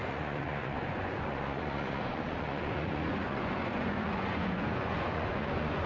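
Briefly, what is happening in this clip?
Boeing 737-800's CFM56 jet engines running as the airliner rolls out on the runway after landing.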